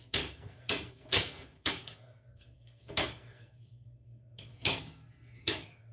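Circuit breaker switches in a home breaker panel being flipped one after another: about ten sharp clicks, quick in the first two seconds, then spaced a second or more apart. The breakers are being reset after one tripped.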